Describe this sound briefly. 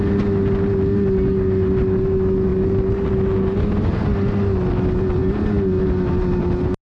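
Kawasaki 750 two-stroke jet-ski engine driving a jet jon boat, running at a steady speed with an even droning pitch that dips slightly now and then, over water and wind noise.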